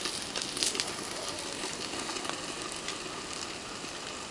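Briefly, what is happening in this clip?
Soft, faint pats and squishes of a hand pressing wet banana-flower rotti dough flat on a banana leaf, over a steady faint hiss with a few small crackles.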